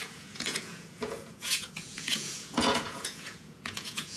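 Match Attax trading cards being slid, gathered and laid down on a wooden tabletop: short, irregular brushes and taps of card on wood, about every half second.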